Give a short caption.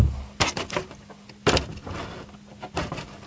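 Irregular knocks, clicks and low thumps of fishing gear and the camera being handled in a small boat.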